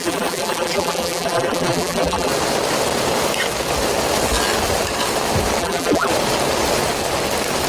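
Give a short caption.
Spicy ramen broth boiling in a large electric grill pan, a steady bubbling hiss that starts as the lid comes off.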